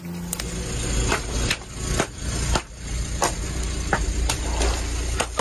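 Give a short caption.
Long twisting balloons bursting one after another under a car's tyre: about a dozen sharp pops at uneven intervals.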